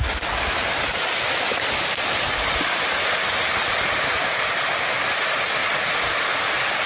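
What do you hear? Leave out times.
Small waterfall spilling down a rock face, a steady rushing hiss of falling water.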